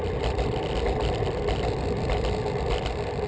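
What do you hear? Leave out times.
Steady rush of wind over a bike-mounted microphone while riding a road bike, with a low rumble and the rolling noise of the tyres on a concrete path.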